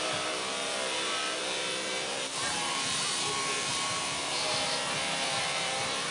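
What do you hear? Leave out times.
Electric bench buffer running with a cloth buffing wheel polishing a plastic car headlight lens: a steady motor buzz whose pitch wavers up and down.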